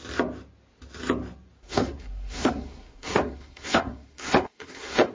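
Kitchen knife slicing through an onion on a cutting board, a regular run of strokes about two a second, each a short scraping cut into the board.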